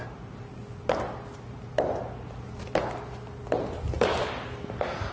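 Sneakered feet landing on a wooden gym floor during Spiderman climbs, a thud about once a second as the feet alternate up beside the hands, six in all.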